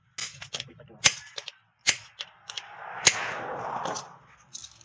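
Hammer blows driving a hot-cut chisel through red-hot leaf-spring steel on a steel post anvil: a run of sharp strikes at uneven spacing, with a rush of noise about three to four seconds in.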